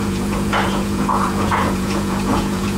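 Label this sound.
hum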